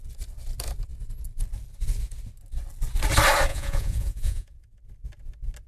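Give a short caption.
Handling and prying at a laptop's LCD panel and its plastic lid frame: scraping and rustling, with scattered clicks and a few louder scrapes.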